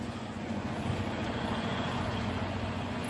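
Semi truck's diesel engine running steadily at low revs, heard from inside the cab while the rig reverses slowly.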